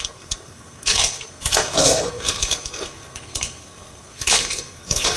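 Cooked mussel shells clinking and clattering against a metal spoon and the pot as they are scooped out, in several short rattles with quiet gaps between.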